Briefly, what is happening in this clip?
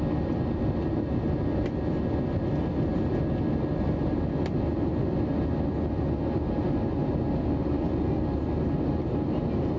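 Cabin noise of an Airbus A320-232 in flight, heard from a window seat over the wing: its IAE V2500 jet engines and the airflow give a steady rumble with a few steady whining tones, running at climb power just after takeoff.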